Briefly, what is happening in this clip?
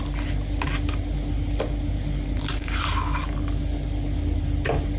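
Spoon scooping thick sour cream out of a plastic tub and scraping it into a plastic mixing bowl.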